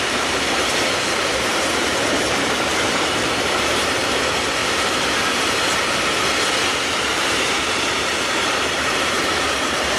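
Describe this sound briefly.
Freight train passing close by.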